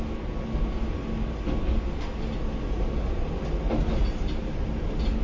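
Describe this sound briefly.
Diesel railcar running along a single-track line, heard from the cab: a steady low engine and rolling rumble.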